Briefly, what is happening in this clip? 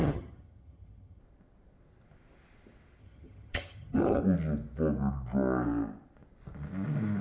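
A man coughing after a dry hit from a vape.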